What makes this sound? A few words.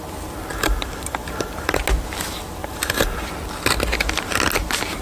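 knife carving wood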